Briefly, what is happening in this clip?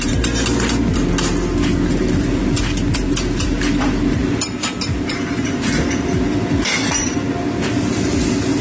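Wire whisk beating raw eggs in a glass bowl: rapid, irregular clinks of the metal wires against the glass, over a steady low hum.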